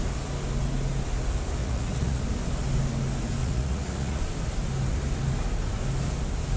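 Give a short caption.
Passenger ferry underway, its engine running with a steady low hum that wavers in and out, over a constant rush of wind and water.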